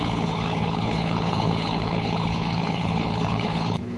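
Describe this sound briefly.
OMC Shockwave almond tree shaker's engine idling steadily just after starting.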